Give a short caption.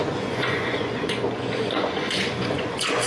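Close-miked eating of fettuccine alfredo: faint clicks of forks and chewing.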